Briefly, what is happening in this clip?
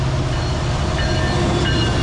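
Norfolk Southern diesel freight locomotives approaching and passing close by, their engines chugging with a steady low rumble that grows louder as they draw near.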